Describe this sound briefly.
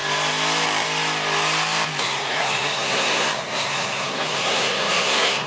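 Lincoln Mark VIII LSC's 4.6-litre V8 held at high revs in a burnout, its rear tire spinning and squealing on the pavement.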